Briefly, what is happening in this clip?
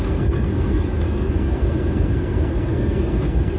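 Steady cabin noise of an airliner during its descent: a constant low rumble of engines and airflow, with a faint steady whine above it.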